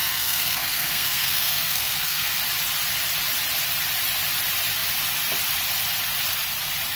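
Mushrooms sizzling steadily in a frying pan on high heat, in oil and the water they have released.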